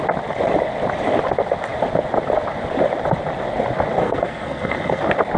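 Underwater ambience heard through a GoPro's waterproof housing on the sea floor: a faint steady water hiss with irregular sharp clicks and ticks scattered through it.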